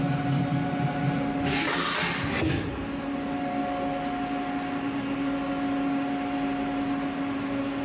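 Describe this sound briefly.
Haas OM-2A CNC vertical mill running under power, a steady machine hum with several held tones.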